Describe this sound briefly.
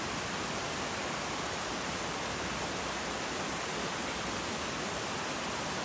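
Water rushing over rocks in a shallow cascade.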